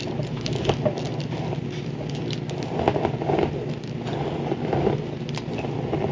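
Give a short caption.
Close-miked bangles jangling and clicking with each hand movement while hair is combed and pressed with a flat iron, over a steady low hum.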